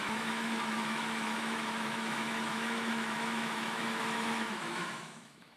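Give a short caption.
Countertop blender running steadily, puréeing cooked pumpkin with its cooking broth into a thick soup.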